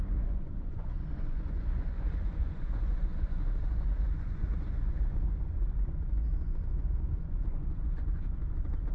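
Steady low engine and road drone of a four-wheel-drive tow vehicle, heard from inside its cabin as it drives slowly over gravel.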